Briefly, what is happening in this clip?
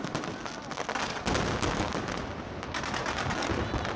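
Aerial fireworks bursting in a rapid, irregular series of bangs and crackles.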